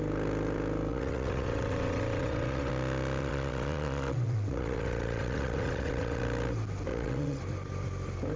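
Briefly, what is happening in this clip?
Kawasaki W650's air-cooled parallel-twin engine running at speed through a POSH W1 aftermarket full exhaust, heard from the rider's seat. The engine note holds steady, dipping briefly several times as the throttle is rolled off and picked up again.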